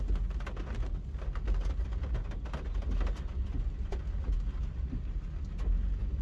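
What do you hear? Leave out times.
Rain hitting a car as it drives in traffic: many small scattered ticks over a steady low rumble of engine and road.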